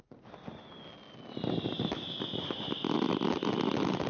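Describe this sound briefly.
Underwater fireworks bursting at the sea surface.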